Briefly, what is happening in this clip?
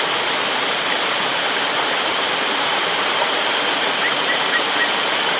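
Shallow rocky stream rushing over and between boulders: a steady, even rush of water.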